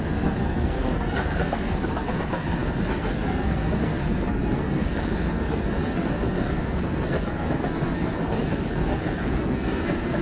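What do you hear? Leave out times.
Passenger train running at speed, heard from an open carriage door: a steady loud rumble of steel wheels on the rails with intermittent clickety-clack over the rail joints.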